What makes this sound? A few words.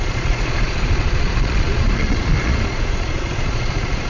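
motorcycle engine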